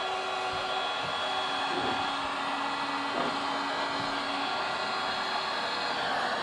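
Ryobi 18V One+ cordless heat gun switched on right at the start, then running steadily: a fan rush with a constant whine of several steady tones as it blows hot air.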